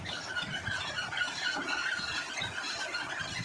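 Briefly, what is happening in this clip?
Old diesel engine and belt-driven centrifugal pump of a tube well running, with a steady high squeal over the engine's low, uneven chugging.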